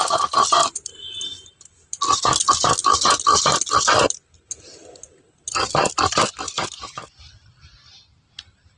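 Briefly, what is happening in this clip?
Soaked mung dal being ground to a paste on a flat stone slab with a stone roller (sil-nora): rapid, rhythmic scraping strokes of stone on stone.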